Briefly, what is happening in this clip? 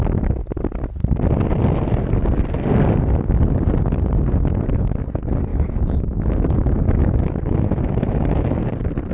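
Wind buffeting an action camera's microphone in paraglider flight.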